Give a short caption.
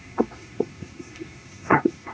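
Marker writing on a whiteboard: a string of short, irregular pen strokes and taps.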